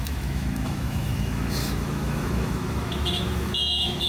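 Road traffic passing by with a steady low rumble. About three seconds in, a vehicle horn gives three short, high-pitched toots.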